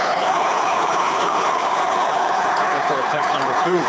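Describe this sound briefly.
Steady hissing rush of a handheld gas torch flame playing on a metal rear-drive hub, heating rusted, seized Allen screws so they will break loose.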